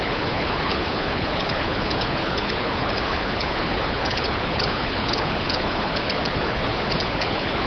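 Soft, irregular small clicks from the crown of a Chopard Mille Miglia GMT chronograph (Valjoux 7754 automatic movement) being turned by the fingers. They come singly and in quick pairs over a steady hiss.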